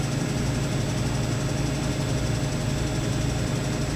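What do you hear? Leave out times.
A large engine idling steadily with a low, even hum.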